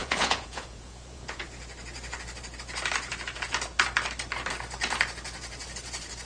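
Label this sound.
pencil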